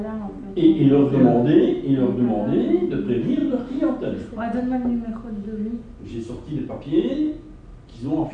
Seraing, Belgique - Police school
A time between two courses, policemen are talking about their job.
Seraing, Belgium, 24 November 2015